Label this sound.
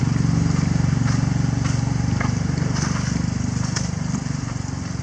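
engine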